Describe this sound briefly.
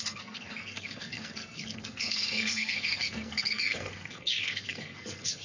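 Budgerigars squawking again and again, harsh and scratchy, at a nest pot where the first chick has just hatched.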